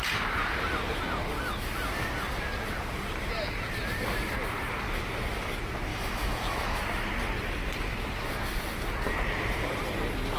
Harbour Approach Rd, Folkestone, Regno Unito - GG Folkestone-Harbour-A 190524-h14
Total time about 36 min: recording divided in 4 sections: A, B, C, D. Here is the first: A.
Folkestone, UK, 24 May 2019